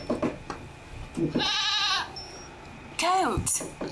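Goat bleating: a wavering bleat about one and a half seconds in, then a shorter cry that falls in pitch near the end.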